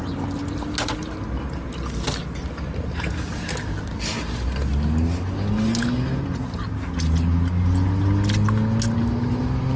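A vehicle engine hums and rises slowly in pitch over several seconds, heard from inside a car. A sharp click comes about a second in, with smaller clicks scattered through.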